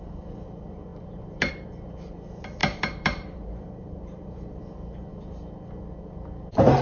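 A few sharp clinks of a batter cup or utensil against a nonstick frying pan over a faint steady hum. About six and a half seconds in, a knife and fork start scraping and clinking busily on a plate while cutting strawberries.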